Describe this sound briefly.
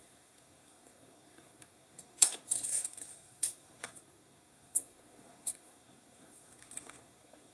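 Scattered light clicks and metallic clinks of small metal RC truck parts and a hand tool being handled, with short gaps between them.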